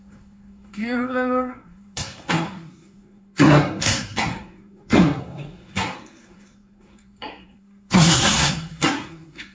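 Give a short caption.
Steel gear-linkage parts being handled and fitted, giving a scatter of sharp metallic knocks and taps.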